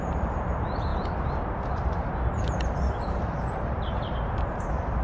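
Female blackbird pecking at peanuts and seed on a wooden bird table close to the microphone, a few sharp taps over a steady low rushing noise. Faint high chirps of small birds are heard in the background.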